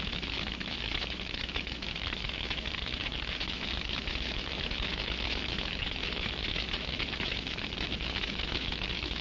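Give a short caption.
Forest fire crackling.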